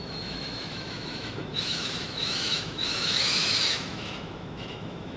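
Large paper backdrop being pulled and peeled away from the wall at its top edge: two noisy tearing pulls, each about a second long, with a squeal that bends in pitch.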